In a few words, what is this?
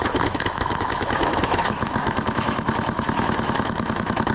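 paintball marker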